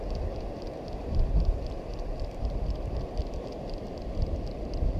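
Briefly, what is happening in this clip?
Wind rumbling in gusts on the microphone, with a faint, fast, even ticking from a spinning reel being cranked to retrieve a lure.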